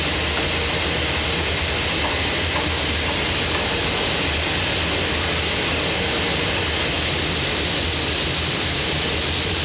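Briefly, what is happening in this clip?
Steady industrial machinery noise in an aluminium works: a continuous rumble and hiss with a low hum.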